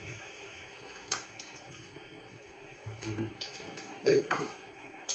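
A few light, scattered clicks and taps of jars, lids and cups being handled and set down on a table.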